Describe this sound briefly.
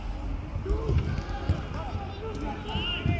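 A football being kicked on an artificial turf pitch: several sharp thuds.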